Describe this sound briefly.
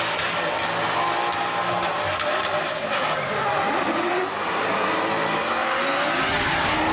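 Drift cars' engines revving up and down hard through slides, with tyres squealing as they spin and smoke.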